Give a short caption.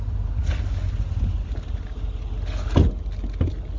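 Clicks and knocks of an SUV's doors and interior being handled as the front and rear doors are opened.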